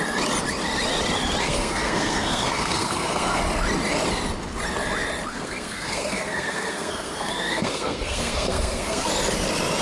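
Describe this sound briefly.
Electric RC cars' brushless motors whining, rising and falling in pitch as they speed up and slow down.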